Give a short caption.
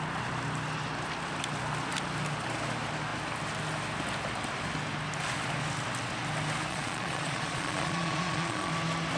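Diesel engine of a passing cargo barge running with a low, steady hum, over a steady hiss of wind and moving water.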